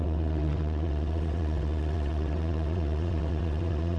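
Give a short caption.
Mini excavator's diesel engine running steadily.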